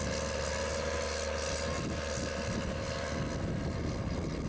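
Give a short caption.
Case IH Puma 180 CVT tractor's six-cylinder diesel engine running steadily under load as it pulls a five-furrow reversible mouldboard plough through the soil.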